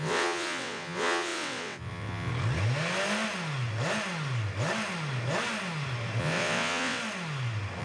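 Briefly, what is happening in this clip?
Kawasaki Z1000's inline-four engine, at normal operating temperature and on its stock exhaust, revved over and over in neutral.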